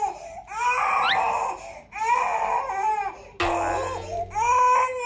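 Baby crying in a run of separate wailing cries, each about a second long with short breaths between.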